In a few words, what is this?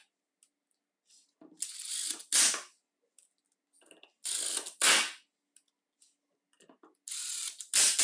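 electric screwdriver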